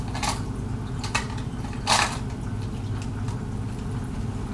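Makeup pencils clicking against each other and a plastic cup as they are picked through: a few brief clicks in the first half, over a steady low hum.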